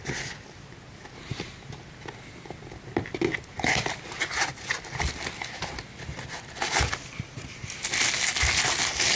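Hands handling a small cardboard box, with scattered taps and knocks and a sharper knock about four seconds in, then a clear plastic bag crinkling from about eight seconds in.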